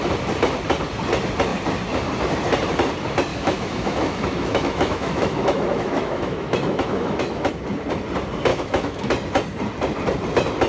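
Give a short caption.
ICF passenger coaches running past close by at speed, wheels clicking over the rail joints in a steady clickety-clack.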